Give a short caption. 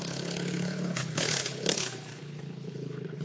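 Yamaha Raptor 700R SE quad's single-cylinder four-stroke engine running through a straight pipe, revving up and backing off again and again as it is ridden.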